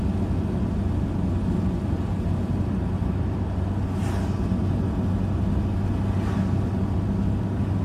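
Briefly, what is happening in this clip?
Steady low drone of tyre and engine noise heard from inside a moving car, with a few oncoming vehicles briefly whooshing past.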